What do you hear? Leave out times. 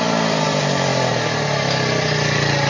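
Motorcycle engine running as the bike approaches, growing steadily louder.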